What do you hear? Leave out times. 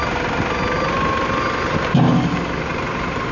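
Mini wheel loader's engine running steadily while it works a hydraulically driven concrete-mixer bucket loaded with sand and gravel.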